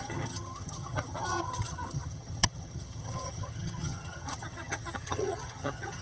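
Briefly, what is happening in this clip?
A flock of hens and a rooster clucking and calling as they crowd and peck at a hanging cabbage.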